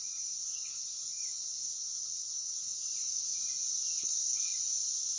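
Dense, steady, high-pitched chorus of Brood X periodical cicadas singing. A shorter, lower chirping call repeats about twice a second over it.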